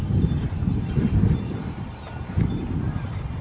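Metal wind chimes hanging in a tree, tinkling faintly over a low rumble of wind on the microphone.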